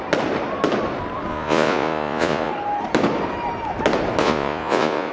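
Aerial firework shells bursting in a rapid, irregular volley of sharp bangs, about ten of them, over a continuous crackle and rumble. Thin wavering whistles sound between the bangs.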